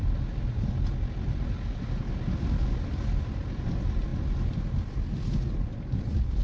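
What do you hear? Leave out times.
A car driving through city streets, heard from inside the cabin: a steady low engine and road rumble.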